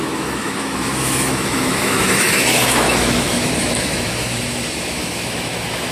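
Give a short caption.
Road traffic beside the path: a motor vehicle passes close by.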